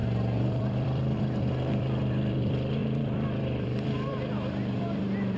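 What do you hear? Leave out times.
Lifted, mud-covered SUV's engine running hard at steady high revs as it churns through a mud pit.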